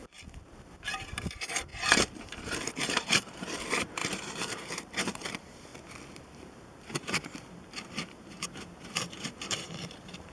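Metal shovel blade scraping and digging into loose soil in a hole: a run of irregular scrapes, busiest in the first half and again near the end.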